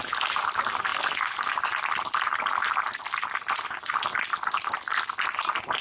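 Fish curry boiling hard in an open metal pan: a dense, irregular crackle of popping bubbles.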